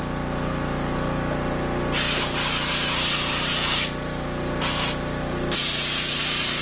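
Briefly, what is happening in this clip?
Compressed air hissing from an air compressor blow gun, blowing debris out from between a radiator and transmission cooler. It comes in long blasts broken by several short pauses, over a steady low hum.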